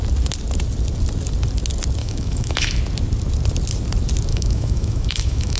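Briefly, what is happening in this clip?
Low, steady rumble with irregular sharp clicks and crackles, a few of them louder.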